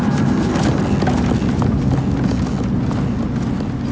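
Light hollow clip-clop knocks of a small wooden doghouse hopping along the floor, a few irregular steps over a steady low rumble.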